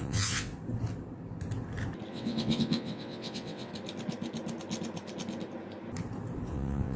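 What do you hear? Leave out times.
Parts of a homemade coil-winding jig (wooden discs, PVC pipe and a 12 mm bolt) being fitted together by hand.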